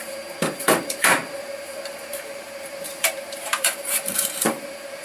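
Irregular knocks and clicks of a small power transformer and its wires being handled and fitted into a metal amplifier chassis, the loudest knock a little under one and a half seconds in. A faint steady hum runs underneath.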